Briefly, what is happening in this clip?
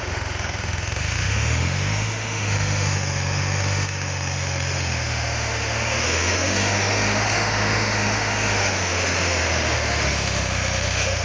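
Tractor diesel engine working under load as it pulls a disc implement through dry soil, running steadily with its note rising and falling a few times.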